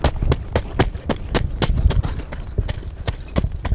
France, St Nazaire - Run on seashells
Sound recorded on the beach with a Zoom H2 (an old model).
I just modified it a bit because records weren't one min long.
Saint-Nazaire, France, 22 September 2015, 19:42